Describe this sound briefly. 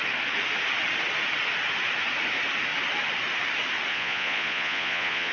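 A rain downpour falling on wet ground and puddles: a steady, even hiss with no let-up.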